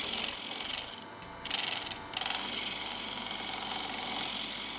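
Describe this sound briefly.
Union Graduate wood lathe turning a beech bowl blank.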